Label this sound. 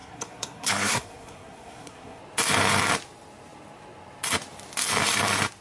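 welding arc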